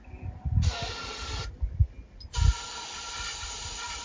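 Two bursts of hissing, the first about a second long and the second nearly two seconds, each starting with a low thump.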